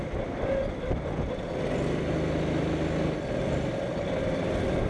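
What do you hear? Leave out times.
Go-kart engine running at racing speed, its pitch dropping and climbing again and again as it slows for corners and accelerates out.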